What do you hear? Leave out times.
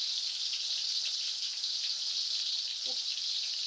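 Masala-coated chicken drumstick deep-frying in hot oil in a kadai: a steady, loud sizzle with fine crackles running through it.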